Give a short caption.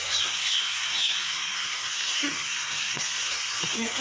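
Steady open-air hiss.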